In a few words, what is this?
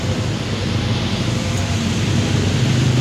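engine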